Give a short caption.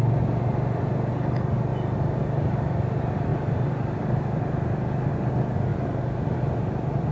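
Motorcycle engine running steadily while riding, with wind and road noise on the rider's camera.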